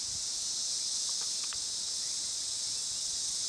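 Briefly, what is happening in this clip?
A steady high-pitched hiss.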